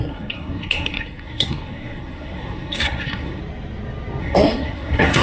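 Scattered light clicks and knocks of a metal balloon whisk against a stainless steel mixing bowl, with two louder knocks near the end.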